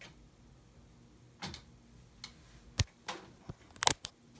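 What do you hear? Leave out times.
A handful of separate clicks and knocks.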